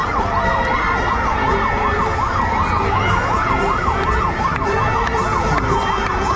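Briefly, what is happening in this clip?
Several emergency-vehicle sirens sounding at once.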